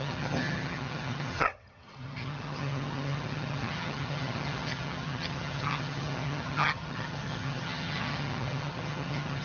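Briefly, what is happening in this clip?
Borador puppies yipping and whimpering in short, scattered calls, over a steady low hum.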